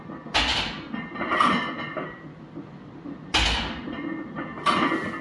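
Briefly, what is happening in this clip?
Plate-loaded barbell clanking down onto a power rack's steel safety pins during rack pull reps.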